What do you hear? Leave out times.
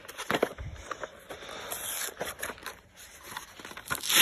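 Cardboard-backed plastic blister packaging of a toy train being pulled and torn open by hand: scattered crinkling, scraping and tapping.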